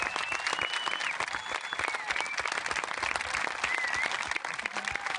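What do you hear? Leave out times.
Outdoor crowd applauding: many hands clapping together in a dense, steady patter.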